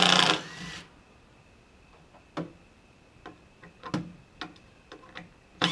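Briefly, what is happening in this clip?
Cordless drill driving screws through a plywood triangle gusset into a wooden post.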